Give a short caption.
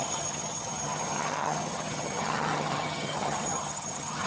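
Military helicopter running with a high turbine whine and a regular rotor beat.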